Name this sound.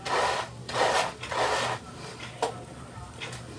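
hairbrush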